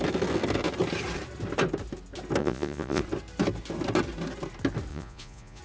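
Plastic cabin air filter cover of a Toyota Tundra being slid and pressed into its housing behind the glove box. Plastic scrapes against plastic, with a series of sharp clicks and knocks as its tabs are pushed into place.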